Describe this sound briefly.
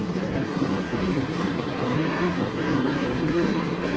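CN freight train passing close by: railcar wheels clattering over the rail joints at a steady pace, with a steady low drone underneath.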